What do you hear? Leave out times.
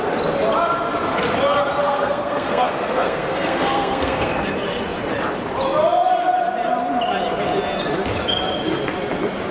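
A handball bouncing and slapping on a sports-hall court during play, with players and spectators shouting in the echoing hall.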